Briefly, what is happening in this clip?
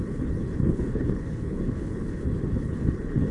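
Wind buffeting the microphone of a riser-mounted camera during paraglider flight.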